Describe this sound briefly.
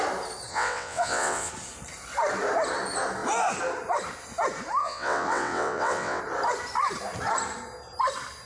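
German Shepherd barking in short, high-pitched barks at an irregular pace, agitated and switched on by a decoy provoking it during protection training.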